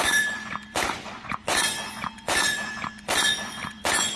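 Canik TP9DA 9mm striker-fired pistol fired six times in steady succession in single-action mode, a shot about every three quarters of a second, each with a brief ringing after it. The last shot empties the magazine.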